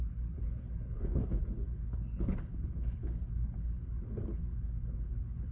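A steady low engine hum, with about five knocks and clatters of tools being handled in a work van's storage bins; the sharpest knock comes near the end.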